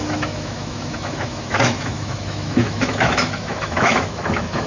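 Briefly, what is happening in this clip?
Komatsu hydraulic excavator's diesel engine running steadily under load.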